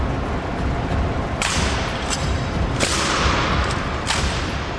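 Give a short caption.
Honor guard's M1 Garand rifle drill: about six sharp cracks as the rifles are slapped, caught and grounded on the floor, with stamping boots, each ringing on in the marble hall. A steady low rumble lies underneath.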